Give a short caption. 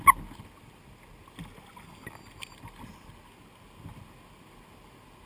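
Kayak on a river.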